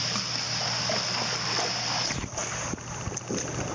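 Shallow pool water splashing and sloshing as a Doberman puppy wades and paws at a floating balloon, over a steady hiss. About two and a half seconds in, the high hiss drops away.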